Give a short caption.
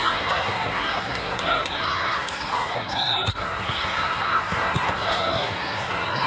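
Volleyball hall din: many overlapping voices and calls from players and spectators, with the repeated thuds of volleyballs being hit and bouncing.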